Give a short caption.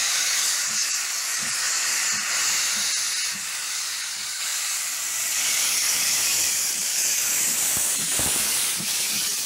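LMS Black Five 4-6-0 steam locomotive 45212 arriving slowly with its cylinder drain cocks open, giving a loud, steady hiss of venting steam that starts suddenly.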